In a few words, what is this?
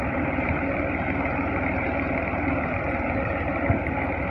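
tractor engine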